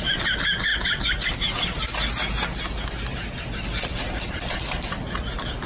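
Irregular clicks and taps of a cat's paws striking a laptop's keys and screen. A brief wavering high chirp sounds in the first second or so.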